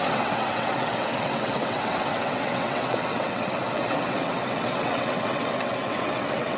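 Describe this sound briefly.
Heavy truck's diesel engine pulling under load up a steep snowy grade, a steady engine noise that slowly grows fainter as the truck climbs away.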